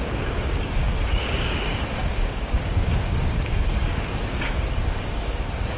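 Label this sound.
insect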